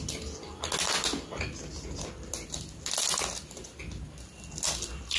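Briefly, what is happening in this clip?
Crisp papad being snapped and crunched between the teeth.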